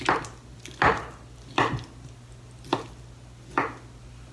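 Chef's knife cutting cooked chicken on a wooden cutting board: five separate sharp knocks of the blade striking the board, roughly one a second and unevenly spaced.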